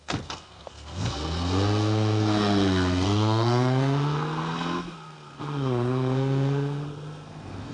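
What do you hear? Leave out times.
Volvo P1800 sports car engine.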